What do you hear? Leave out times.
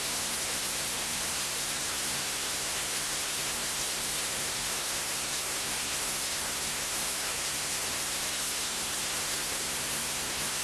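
Steady, loud white-noise hiss like static, even and unchanging, with no engine tone or other sound standing out from it.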